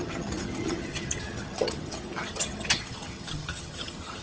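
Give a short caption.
Close-miked mouth sounds of a person chewing food.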